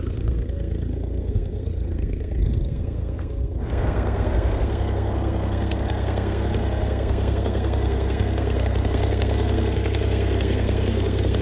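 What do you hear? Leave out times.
A motor engine running steadily.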